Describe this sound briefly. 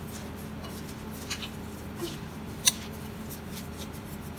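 A metal spoon stirring raw rice and chopped vegetable filling in a glass bowl, clinking sharply against the glass.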